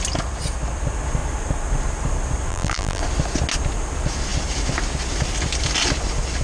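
A few sharp plastic clicks and faint rustles of small fishing gear handled in the hands, the loudest click a little before the middle, over a steady low rumble and a faint high whine.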